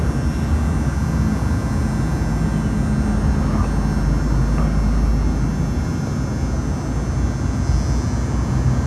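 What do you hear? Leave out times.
Permanent-makeup tattoo machine pen running with a steady low hum as it works eyeliner pigment into the upper lash line.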